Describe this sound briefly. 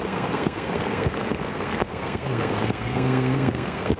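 Heavy rain falling steadily, an even hiss of drops on ground and roofs.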